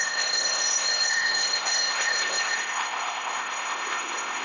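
Temple bell rung rapidly during aarti, a quick run of metallic strikes with a sustained ring. The strikes stop about two seconds in and the ringing dies away soon after.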